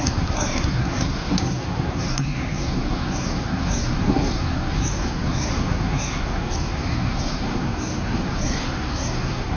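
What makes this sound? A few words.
keyboard clicks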